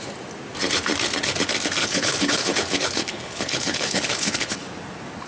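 Hard cheese grated on a handheld metal grater: a fast run of scraping strokes starting about half a second in, with a brief pause near the end, stopping about four seconds later.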